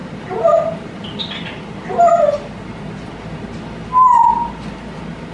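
A pet parrot calling: four short calls about a second to a second and a half apart, the last the loudest and clearest.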